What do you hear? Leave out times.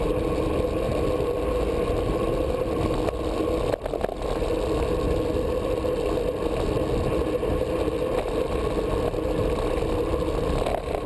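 Steady wind rush and rolling road noise on a moving GoPro's microphone, with a constant low hum underneath.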